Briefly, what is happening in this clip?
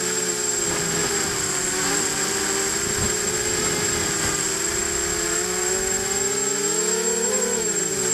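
Brushless motors and propellers of an FPV hexacopter whirring, the pitch rising and falling as the throttle changes in flight, with a steady high whine over it.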